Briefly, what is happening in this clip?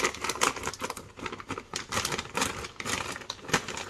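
Plastic bag of frozen cassava chips crinkling and rustling in repeated bursts as it is handled, opened and emptied.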